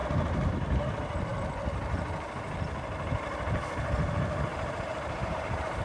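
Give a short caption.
Motorcycle engine running steadily as the bike rides slowly along, with an uneven low rumble of wind on the microphone.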